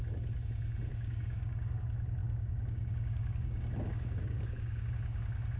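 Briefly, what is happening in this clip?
UTV engine idling steadily, a constant low hum.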